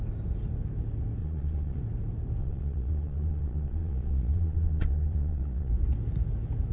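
Steady low rumble inside a Jeep driving slowly on packed beach sand: engine and tyre noise heard from the cabin. There is one faint click about four and a half seconds in.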